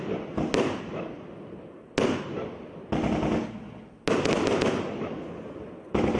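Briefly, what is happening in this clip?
A 192-shot consumer firework cake firing: a rapid series of launch thumps and aerial bursts.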